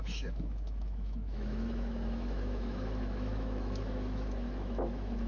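A vehicle's engine running steadily along with road noise, heard from inside the cabin while driving a rough dirt road: an even, unbroken low drone with a faint knock about four and a half seconds in.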